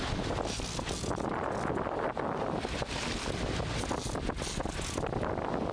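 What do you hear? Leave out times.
Wind buffeting the microphone in gusts over the steady low drone of a sport-fishing boat's engine.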